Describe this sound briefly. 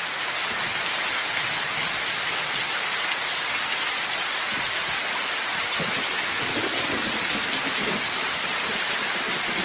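Heavy rain pouring off a roof edge and splashing on wet ground, a steady dense hiss.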